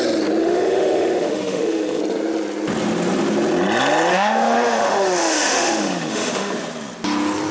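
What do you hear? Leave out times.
Several sports-car engines, among them a Lotus Evora and a Dodge Viper GTS, revved one after another in quick cuts. Each rev is a fast climb in pitch that falls straight back, about half a dozen in all.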